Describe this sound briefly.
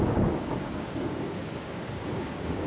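Steady downpour hissing.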